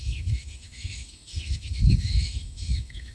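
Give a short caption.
A dense chorus of insects chirping and trilling rapidly and without a break, with a steady high whine over it. Uneven low rumbling comes and goes underneath.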